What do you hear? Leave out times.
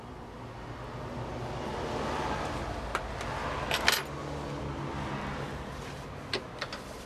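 Small steel parts clinking on metal while a Bosch starter motor is stripped.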